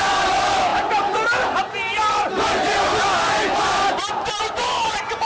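A crowd of marchers shouting slogans in chorus, many voices at once and loud throughout, with a brief drop about one and a half seconds in.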